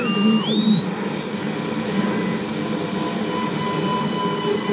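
Long-wave reception on an Integral radio receiver: hiss and crackle, with heterodyne whistles gliding up and down in pitch during the first second as the dial is tuned. Then a steady hiss with faint thin tones, one breaking on and off, which the listener takes for possible Morse code or a glitch.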